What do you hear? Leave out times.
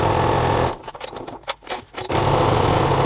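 Domestic electric sewing machine stitching through folded Cordura fabric in several short runs. It stops briefly between runs as the work is turned at the corners.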